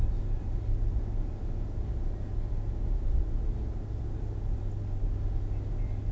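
Steady low rumble of a car's tyre and engine noise at highway speed, about 95 km/h, heard from inside the cabin.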